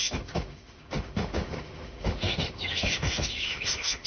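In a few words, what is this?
budgerigar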